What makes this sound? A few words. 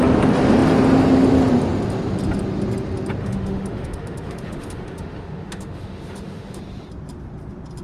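car engine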